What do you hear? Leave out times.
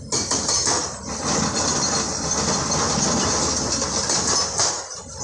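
Tata Hitachi excavator's hydraulic rock breaker hammering stone.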